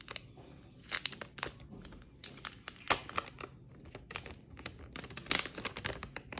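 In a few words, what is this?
plastic film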